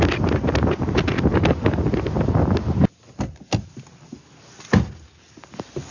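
Wind rushing loudly over the microphone in a moving car, very noisy; it cuts off about three seconds in. A few separate knocks and thumps follow, the loudest near the end, as someone gets out of the car.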